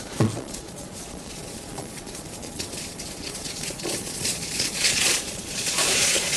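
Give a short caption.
Hands unboxing a computer mouse.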